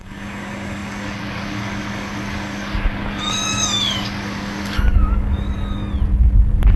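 A five-week-old kitten meowing, high-pitched: a longer meow about three and a half seconds in and a shorter one about two seconds later, over a steady low hum. Low rumbling and a few sharp knocks come in toward the end.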